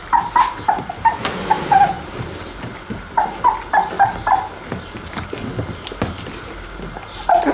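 Nineteen-day-old Basset Artésien Normand puppies whimpering: short, high squeaky cries in two quick runs of about half a dozen, then one louder cry near the end.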